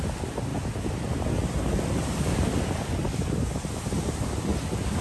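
Small surf waves breaking and washing up over a sandy beach, a continuous rushing wash, with wind buffeting the microphone.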